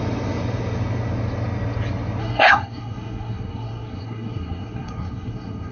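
The engine of a Maxum 2352MH motorboat drones low and steady, slowly fading as the boat moves away across the water. About two and a half seconds in, a single short, loud bark cuts across it.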